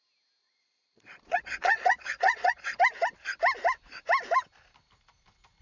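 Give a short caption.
Zebra calling.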